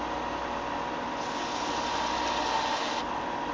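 A 4 in x 36 in benchtop belt sander runs with a steady motor whine. A wooden mould block filled with cured super glue and baking soda is pressed onto the belt: a louder gritty sanding hiss from about a second in, easing off briefly and coming back near the end.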